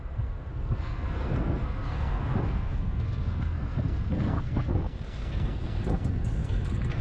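Wind buffeting the microphone of a camera on a moving bicycle, a steady low rumble.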